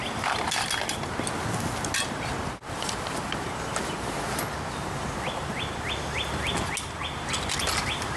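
Scattered clicks and knocks of field gear being handled and packs set down, with a bird calling in a quick series of repeated chirps in the second half.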